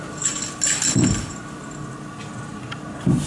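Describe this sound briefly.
Light metallic jingling and clicking, with two soft thumps.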